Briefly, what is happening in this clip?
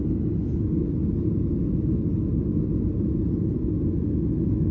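Steady, deep cabin noise inside a Boeing 737 jet airliner climbing after takeoff: the engines and airflow heard from a window seat over the wing, even and unchanging throughout.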